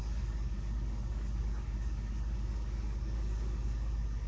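1995 Porsche 911 Carrera's air-cooled 3.6-litre flat-six idling steadily at about 800 rpm, a low even rumble heard from inside the cabin.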